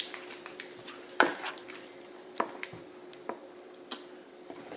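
Candy wrappers and a foil snack pouch handled at a table: a few short, sharp crinkles and taps, the loudest about one and a half seconds in.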